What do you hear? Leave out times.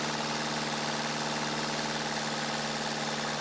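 Cummins 4BT four-cylinder turbo diesel running at raised speed.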